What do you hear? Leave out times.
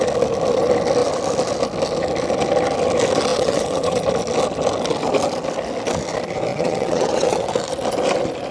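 Small hard wheels rolling fast over an asphalt path.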